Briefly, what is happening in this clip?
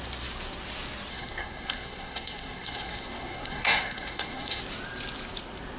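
A roll of metallic hot-stamping foil being handled and fitted onto its spindle by hand: the foil crinkles and crackles, with scattered clicks and knocks from the plastic flange and metal spindle.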